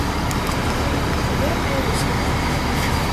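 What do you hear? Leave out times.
Steady low rumble and engine hum heard from inside a moving road vehicle, with traffic noise around it and indistinct voices now and then.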